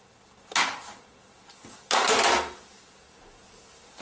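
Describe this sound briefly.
A baby handling and dropping small hard objects around a wooden TV cabinet and a toy box.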